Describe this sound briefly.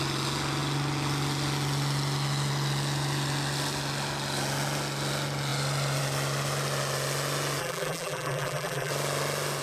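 John Deere 4055's six-cylinder turbo-diesel engine under full load, pulling a weight sled with its note held steady.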